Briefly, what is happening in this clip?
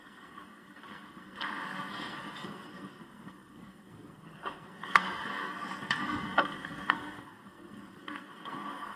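Ice hockey play heard from behind the goal: skates scraping the ice in bursts.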